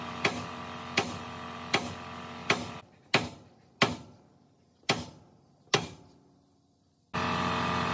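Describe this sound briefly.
Air impact wrench running in long stretches on the tie rod end nut of a heavy-truck steering arm.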